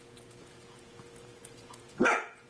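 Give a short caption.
A British Shorthair cat licking a soft treat from a small cup, with faint wet clicks and smacks scattered throughout and a faint steady hum behind.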